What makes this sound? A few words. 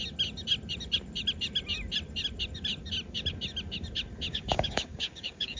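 prairie dog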